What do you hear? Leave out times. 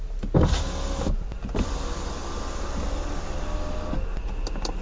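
Jaguar car's electric window: switch clicks on the door panel.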